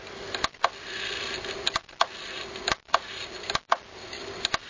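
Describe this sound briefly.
Opened CD clock radio's disc drive running.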